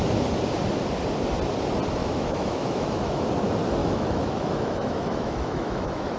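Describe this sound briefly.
Sea surf washing on a beach, a steady rush of breaking waves that swells louder now and then, with wind on the microphone.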